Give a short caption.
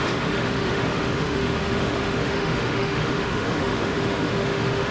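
Forced-air pet grooming dryer blowing steadily, a constant rushing air noise with a steady hum through it.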